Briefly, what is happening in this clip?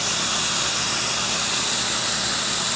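Harbor Freight portable abrasive blaster sandblasting a fiberglass wing skin: a steady, unbroken hiss of compressed air and abrasive leaving the nozzle.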